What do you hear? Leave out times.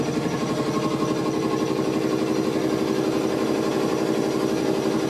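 Auxiliary machinery of a class 451 electric multiple unit running in the driver's cab during startup: a steady hum with a fast, even pulse.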